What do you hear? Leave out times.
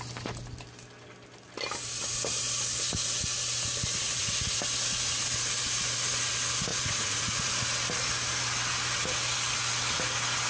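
Seasoned beef kidney pieces with sliced onion and peppers frying in hot butter in a pot.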